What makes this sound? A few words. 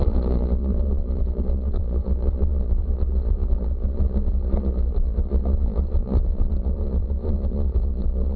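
wind noise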